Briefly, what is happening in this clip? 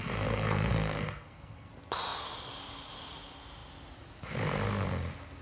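A man snoring: two long snores.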